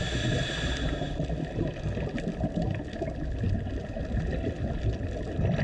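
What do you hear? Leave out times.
Scuba diver breathing through a regulator underwater.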